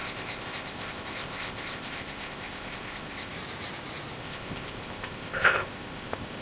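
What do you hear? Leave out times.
Colored pencil scribbling back and forth on paper to fill in a swatch.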